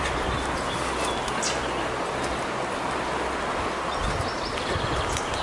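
Soft footsteps of someone walking barefoot on a forest dirt path, over a steady outdoor hiss, with a few faint bird chirps about two-thirds of the way through.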